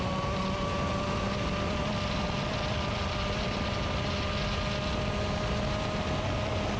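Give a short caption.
125cc KZ shifter kart's two-stroke single-cylinder engine running flat out onboard, its pitch climbing slowly.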